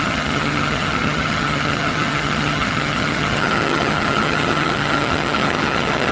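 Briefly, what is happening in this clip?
Renault Austral's 1.3-litre four-cylinder petrol engine idling steadily.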